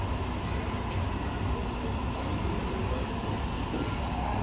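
Diesel engine of a yellow Ikarus articulated bus running as the bus pulls slowly forward, a steady low rumble.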